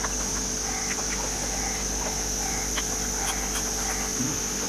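Insects chirring in a steady, unbroken high-pitched drone, with faint scattered clicks from eating at the table.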